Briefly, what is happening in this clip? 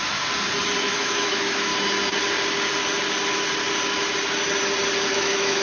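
Cordless drill driving screws into a plywood platform, running in two goes.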